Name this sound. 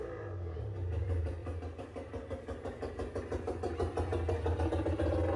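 subwoofer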